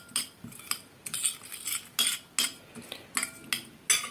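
Metal spoon stirring cereal flakes in a glass bowl, clinking against the glass about two to three times a second, some clinks leaving a brief ring.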